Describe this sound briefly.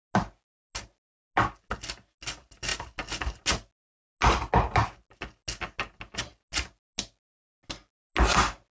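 Plastic hand burger press, spoon and plastic mixing bowl knocking and clicking against a plastic cutting board while minced wild boar is pressed into patties. An irregular string of short knocks and scrapes, with a few louder clusters.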